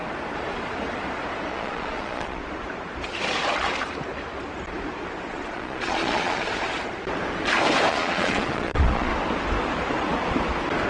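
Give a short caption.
Flowing river water rushing steadily.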